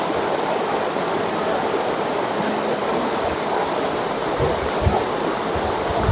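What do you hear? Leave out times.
Waterfall pouring down a rock face into a pool: a steady rush of falling water.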